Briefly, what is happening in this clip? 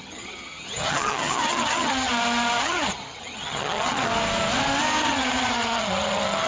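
FPV quadcopter's brushless motors and propellers whining, the pitch rising and falling as the throttle changes.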